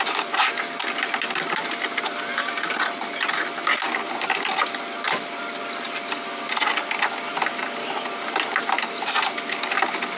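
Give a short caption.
Rigid 3D-printed plastic parts clicking and knocking against each other and the table as they are handled and fitted together.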